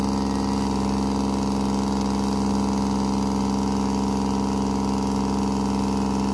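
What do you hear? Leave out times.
Diesel tractor engines of a John Deere 5310 and a Sonalika 750 held at full throttle under heavy load, chained together in a tug-of-war pull: a loud, steady drone.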